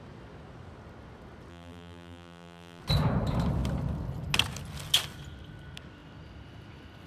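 BMX bike hitting a concrete wedge: a sudden loud rush of tyres on concrete about three seconds in, fading over a second or so, then two sharp knocks as the wheels come down. Steady outdoor background noise throughout.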